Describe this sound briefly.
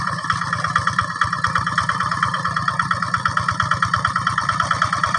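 Single-cylinder diesel engine of a Quick G600 hand tractor running steadily while it tills a flooded rice paddy, with a fast, even beat of firing strokes.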